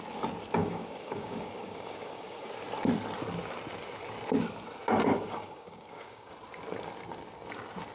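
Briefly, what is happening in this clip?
Wooden spoon stirring beef in thick tomato sauce in an aluminium pot, knocking against the pot now and then.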